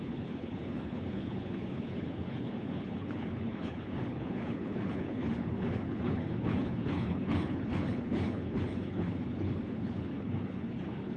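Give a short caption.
Victorian T and S class diesel-electric locomotives.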